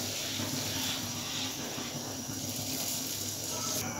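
Whole plums boiling in water in a pan, a steady bubbling hiss, as a cup of sugar is poured in a stream into the boiling liquid.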